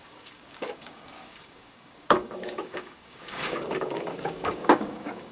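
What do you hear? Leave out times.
Raccoons feeding from plastic buckets: their paws and snouts scrape and clatter against the plastic.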